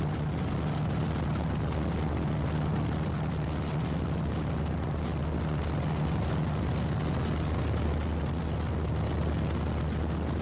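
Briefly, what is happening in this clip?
Steady low drone of an aircraft's engine, heard from aboard in flight.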